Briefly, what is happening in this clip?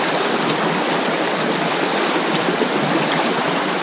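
Small forest river running fast and shallow, its current rushing and rippling steadily.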